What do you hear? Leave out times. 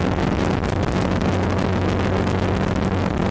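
Yamaha R15's single-cylinder four-stroke engine running steadily at highway cruising speed. Heavy wind rush on the microphone over it.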